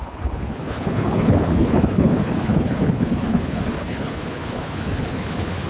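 Thunderstorm: rumbling thunder over steady rain, starting suddenly and swelling louder in the first few seconds before settling into an even downpour.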